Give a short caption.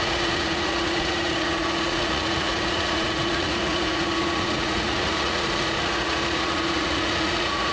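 Firewood processor's engine running steadily.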